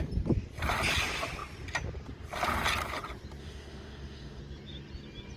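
Small outboard motor being pull-started: the recoil starter cord is yanked twice, about two seconds apart, each a rasping pull of about half a second, and the engine does not catch. It is slow to start, which the owner puts down to its not having been run in a while.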